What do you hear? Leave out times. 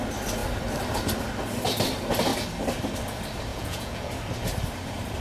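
Passenger train running at speed, heard from on board.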